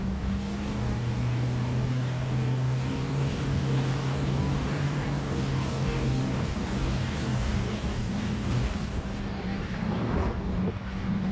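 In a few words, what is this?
outboard engine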